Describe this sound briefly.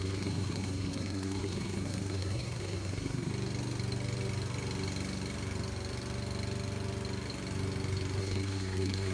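Husqvarna walk-behind petrol lawn mower engine running steadily while the mower cuts grass.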